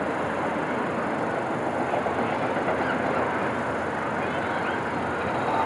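Steady rumble of distant city traffic, with a few faint wavering whines about halfway through and near the end.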